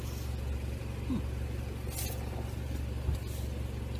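Steady low drone of a 4x4's engine and running gear heard from inside the cab, with a small knock about three seconds in.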